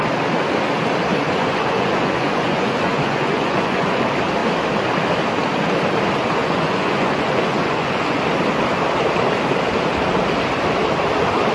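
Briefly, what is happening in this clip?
A shallow rocky stream: water rushing and splashing over a small cascade between stone ledges, a steady, even rush.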